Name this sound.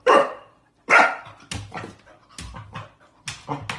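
dog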